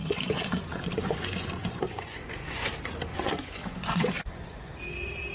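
Soaked jaggery lumps and their water being poured from a steel bowl into a drum of liquid Panchagavya slurry, splashing and plopping, with scattered sharp clinks and knocks. The pouring breaks off abruptly about four seconds in.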